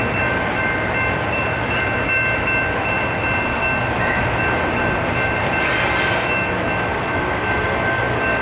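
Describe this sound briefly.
Intermodal freight train rolling slowly past.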